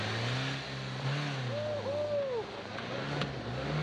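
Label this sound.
car engine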